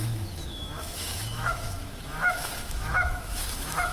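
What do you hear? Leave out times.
Wild birds calling.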